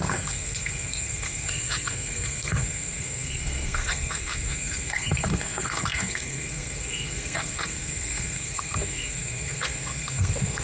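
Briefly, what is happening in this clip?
Water splashing and dripping in a plastic basin while green eggplants are peeled and cut with a knife.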